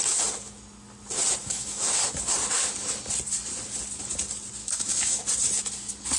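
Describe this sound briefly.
Cardboard boxes and packing foam being handled: irregular rustling and scraping as small cardboard boxes are lifted and slid against each other inside a larger shipping carton.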